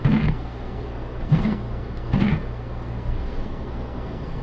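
Steady low drone of a car in motion heard from inside the cabin. Short sounds break through it at irregular gaps of one to two seconds, and part of the drone drops out about three and a half seconds in.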